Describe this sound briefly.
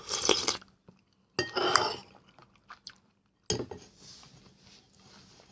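Close-up eating sounds of a person taking spoonfuls of soup and chewing them with bread, in about ten short bursts separated by quiet gaps.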